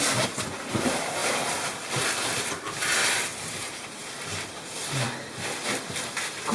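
Scraping and rustling of a caver's oversuit and wellington boots against rock while squeezing up a tight rift, with scattered knocks over a steady hiss and a couple of short voice sounds.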